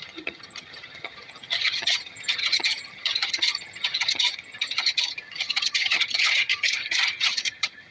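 Canon photocopier's stapling finisher at work: rapid, irregular clicking and rattling as copied sheets are fed out onto the output tray and the set is stapled. It starts about two seconds in and stops shortly before the end.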